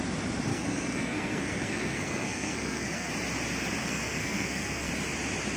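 Steady rushing of a fast, swollen river running high and muddy after rain.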